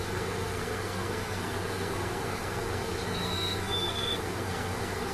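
A songbird gives two clear whistled notes about two and a half seconds in, the second a little lower than the first, over a steady low buzzing hum.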